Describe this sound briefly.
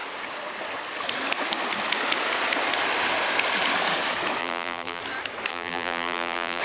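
Small Baltic Sea waves breaking on a sandy beach.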